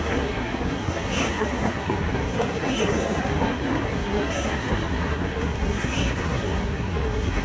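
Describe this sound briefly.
Freight train's tank cars and covered hopper cars rolling past in a steady rumble.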